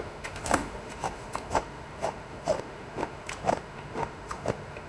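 Someone chewing kimchi close to the microphone: a steady run of crisp, wet crunches, about three a second.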